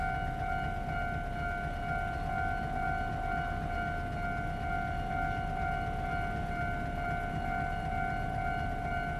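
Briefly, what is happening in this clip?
Level-crossing warning bell ringing steadily.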